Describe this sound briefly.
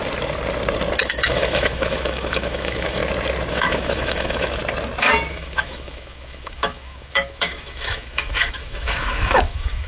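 Metal ladle stirring and scooping lettuce and fish in an aluminium pot of broth on a gas stove, with scrapes and sharp knocks of the ladle against the pot over a steady hiss.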